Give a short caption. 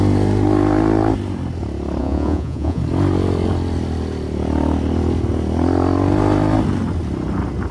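Trail motorcycle engine heard from the rider's seat, pulling in surges as the throttle opens and closes on a rough dirt track, with clatter from the bike over the bumps.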